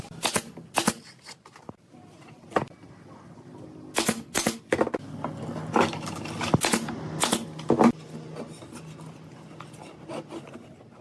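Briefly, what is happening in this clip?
Brad nailer firing brads into the mitred corners of a pine frame: about ten sharp shots, several in quick pairs, in three bursts with quiet gaps between.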